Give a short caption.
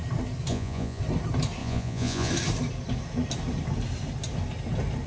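Narrow-gauge steam tank locomotive No. 7 'Tom Rolt' moving slowly past with its train, with a steady low rumble.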